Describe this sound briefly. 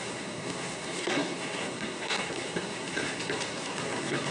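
A 50-amp RV shore-power plug being worked into the trailer's power inlet and its threaded locking ring screwed tight: faint, irregular plastic clicks and knocks, a dozen or so spread unevenly, in an echoey shop.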